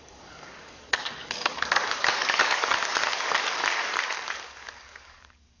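Audience applauding, starting suddenly about half a second in, then fading and cutting off abruptly near the end.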